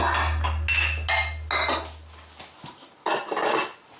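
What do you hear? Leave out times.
Dishes, glasses and a frying pan clattering and clinking as they are picked up and set down on a kitchen counter: a run of separate knocks and clinks.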